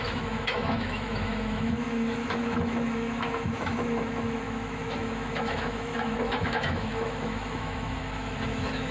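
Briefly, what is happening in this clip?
Hyundai Robex 110-7 excavator's diesel engine running steadily under hydraulic load while loading rock into a tipper truck.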